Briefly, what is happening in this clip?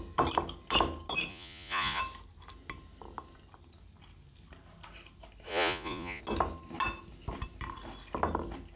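Cutlery clinking against a plate while the spaghetti is eaten: a quick run of about eight sharp clinks.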